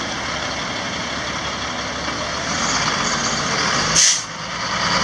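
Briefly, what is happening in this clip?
2001 Sterling LT7500 dump truck's Caterpillar 3126 inline-six turbo diesel running steadily, with several short hisses of air from its air system.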